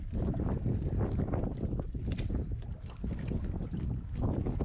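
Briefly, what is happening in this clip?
Wind buffeting the microphone over open water, with a steady low rumble and many small knocks and rustles as a nylon trammel net is hauled by hand into a small boat.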